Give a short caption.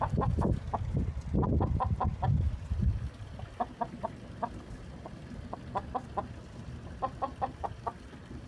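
Chickens clucking in long, rapid runs of short notes that stop and start again throughout.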